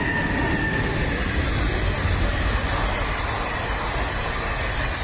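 HXD2B electric freight locomotive passing close, with a high whine that fades about a second in, then its train of boxcars rolling by with a steady wheel-on-rail rumble and rattle.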